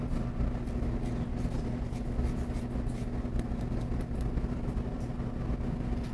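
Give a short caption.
Lemon peel rasped across a fine rasp grater, a run of faint, irregular scratchy strokes, over a steady low hum that is the loudest thing heard.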